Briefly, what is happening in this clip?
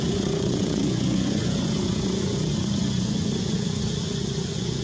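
Steady drone of a running engine, holding a constant pitch without revving.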